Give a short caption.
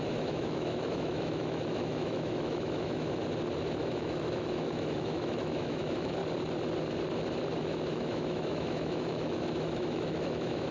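Acroduster SA750 aerobatic biplane's piston engine and propeller running steadily in flight, heard from the cockpit.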